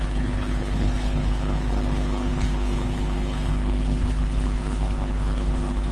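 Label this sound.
mains hum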